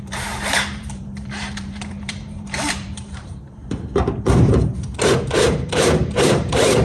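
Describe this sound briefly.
A power drill cutting a half-inch hole through thin aluminum fuselage skin. It starts as faint scraping under a low hum.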